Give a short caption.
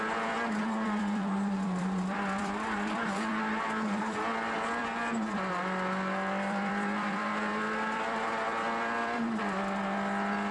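Rally car engine heard from inside the cabin, held at high revs under hard acceleration along the stage.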